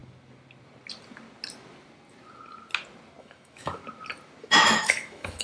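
Close-miked chewing and wet mouth sounds of people eating Indian sweets, with scattered small clicks. About three-quarters of the way through comes one louder, brief burst of noise with a short ring in it.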